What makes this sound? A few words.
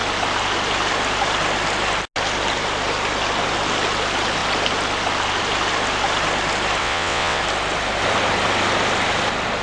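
river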